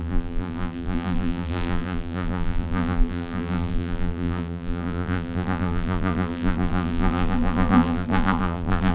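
Shop ambience: a steady low hum over a background rattle and hiss, with a quick run of clicks and clatter in the last couple of seconds.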